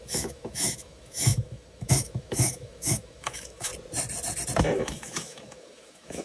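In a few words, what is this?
pen on paper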